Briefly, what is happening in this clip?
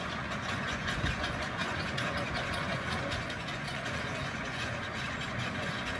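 Diesel engine of earthmoving machinery running steadily.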